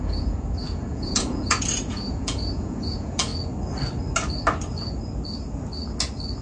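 Socket wrench tightening the Brembo brake caliper mounting bolts: a few scattered sharp metal clicks, over a faint high chirp that repeats evenly nearly three times a second.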